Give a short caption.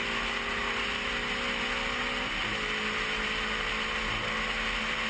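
1972 Honda CB350 parallel-twin engine running hard on a race track, its note rising and falling.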